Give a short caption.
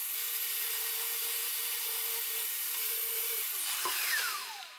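Festool Rotex RO 150 random-orbital sander running on the steel cleaver blade.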